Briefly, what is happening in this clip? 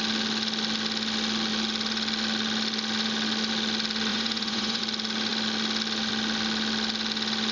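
Film projector running: a steady mechanical whir with a constant low hum that does not change.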